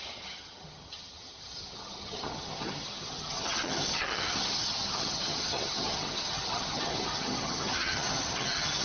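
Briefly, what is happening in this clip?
DR class 03 steam locomotive 03 2155-4 starting away.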